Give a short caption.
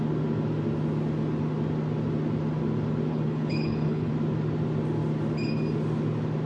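Touchscreen of a Dixie Narco BevMax Media vending machine beeping at each press: four quick beeps as a PIN is keyed in.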